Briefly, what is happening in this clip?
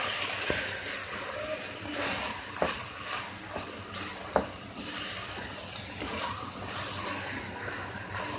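Minced meat and freshly added chopped tomatoes sizzling in a non-stick pan as a spatula stirs them.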